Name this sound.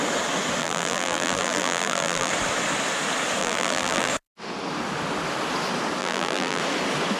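stream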